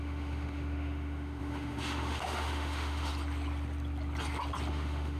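Swimming-pool water sloshing and lapping as a child swims, over a steady low hum, with a sharper splash about two and a half seconds in and a couple of smaller ones near the end.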